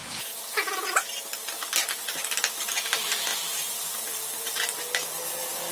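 Sliced red onions sizzling in a nonstick frying pan while a wooden spatula stirs them, clicking and scraping against the pan in quick irregular taps. Honey has just gone in to caramelise the onions.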